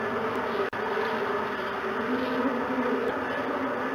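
Steady low buzzing hum from a nest-box camera's microphone, with no bird calls. It cuts out for an instant just under a second in.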